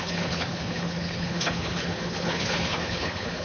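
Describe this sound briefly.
Semi-automatic two-piece carton folder gluer running: a steady motor-and-belt drone with a strong low hum, and frequent irregular clicks and knocks as corrugated cardboard blanks feed through.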